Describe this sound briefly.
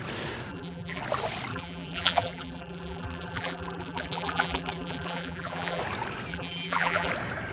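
A person wading through shallow, weedy lake water, a foot or two deep.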